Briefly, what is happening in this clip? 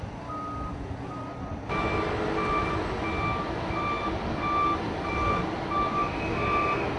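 Reverse warning alarm of heavy vehicles working a ship's loading ramp, beeping steadily and evenly.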